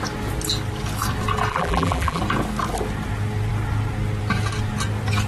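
Molten zinc poured from a small metal crucible into a metal muffin tin: a faint trickle with light ticks and clinks, over a low steady hum.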